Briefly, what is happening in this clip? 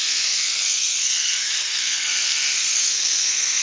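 Steady, loud hiss of gas under pressure.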